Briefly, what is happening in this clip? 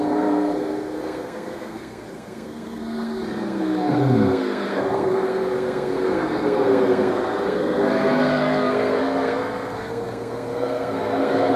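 NASCAR Winston Cup stock cars' V8 engines at racing speed, two cars running nose to tail through a road course.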